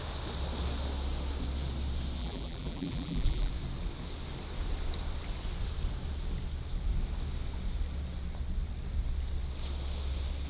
Standing on the embankment, Small village, Sound of the waves
13 October